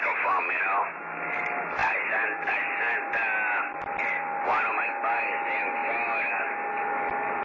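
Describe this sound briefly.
A man's voice received over a CB radio on lower sideband, coming through the radio's speaker thin and narrow-band, with the top end cut off.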